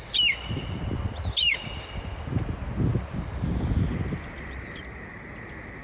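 A bird calling: two sharp, short calls sweeping down in pitch about a second apart, then a fainter one a few seconds later, over wind gusting on the microphone.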